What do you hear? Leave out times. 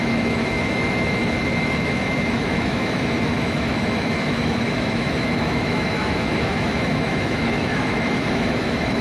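Plastic recycling extrusion line running, fitted with a self-cleaning screen changer and feeding a strand die: a steady machine drone with a constant high whine.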